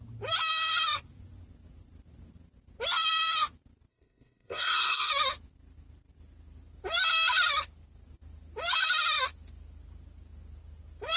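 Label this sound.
goat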